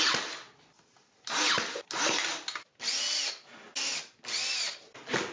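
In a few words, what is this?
cordless drill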